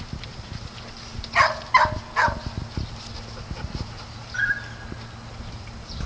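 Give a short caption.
Dogs at play in a yard.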